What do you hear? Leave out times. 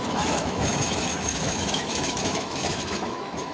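Alstom Citadis X05 light rail tram running past close by, its wheels rolling on the rails, with a thin high whine that comes and goes.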